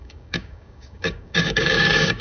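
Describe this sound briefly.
Flat file scraping across the rakers (depth gauges) of a Husqvarna 372XP saw chain, lowering them.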